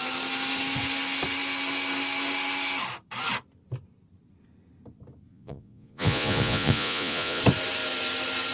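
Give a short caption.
Small cordless screwdriver driving screws through a speaker grille into a plastic dashboard.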